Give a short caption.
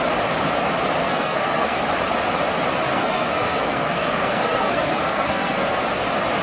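River rapids rushing over rocks: a steady, unbroken rush of whitewater.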